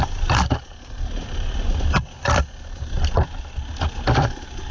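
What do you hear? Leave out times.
Husqvarna TE300 two-stroke enduro motorcycle running while it rides over a rough, rocky trail, its engine mixed with a heavy low rumble. Repeated sharp knocks and clatters of the bike bouncing over rocks break through.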